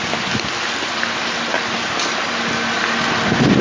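Heavy rain falling on paving and puddles: a steady hiss with scattered drops splashing. A brief low rumble comes near the end.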